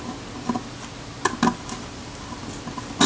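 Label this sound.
metal tool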